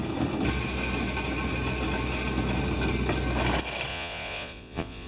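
Coins clattering through a self-service coin-counting machine as it sorts and counts them, over a motor hum. The machine stops about three and a half seconds in as the coins run low, and a single sharp click follows about a second later.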